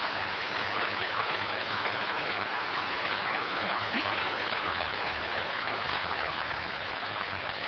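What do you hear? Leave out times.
A steady, loud, even hiss that stays unchanged throughout, with no speech over it.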